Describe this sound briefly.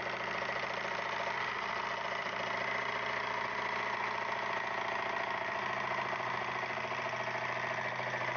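Homemade tin-can Stirling engine, heated by an alcohol lamp, running fast and steady with an even mechanical hum. It is at top speed, which the builder puts above 2000 RPM.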